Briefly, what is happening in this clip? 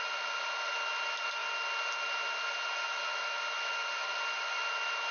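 Table saw running steadily with a high, even whine.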